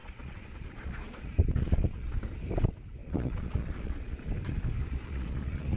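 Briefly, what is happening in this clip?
Wind buffeting an action-camera microphone on a mountain bike riding down a dirt singletrack. Tyres rumble over dirt and stones, and the bike rattles through heavier jolts now and then.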